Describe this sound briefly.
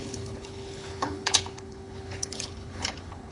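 Scattered light clicks and taps of hands handling small engine parts, over a steady hum.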